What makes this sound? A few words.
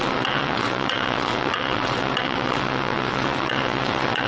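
ratchet wrench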